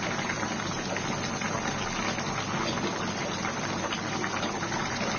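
Taro-and-prawn curry simmering in an aluminium karahi on a gas stove: a steady bubbling hiss.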